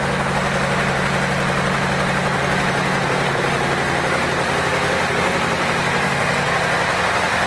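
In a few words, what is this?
motorcycle engine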